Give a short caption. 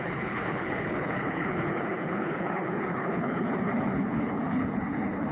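Jet engines of a formation of four Panavia Tornado fighters passing overhead.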